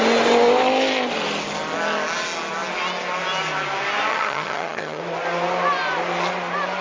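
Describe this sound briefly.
Rally cars at speed on a gravel stage, one after another, engines revving high and dropping through gear changes.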